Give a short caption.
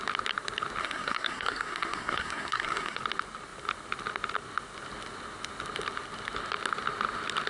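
Raindrops hitting the camera during a motorcycle ride in heavy rain: many irregular sharp ticks over a steady hiss of rain and wet road.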